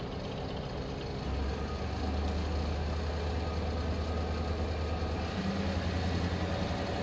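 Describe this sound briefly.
Kanto Railway KiHa 005 diesel railcar running with its DMH17C inline-eight diesel engine under power.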